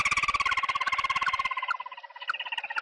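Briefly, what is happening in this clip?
Recorded calls of the common emerald dove, played as a trapping lure: long pitched calls in a series, each sliding slightly lower, with rapid ticks running through them and short pauses between phrases.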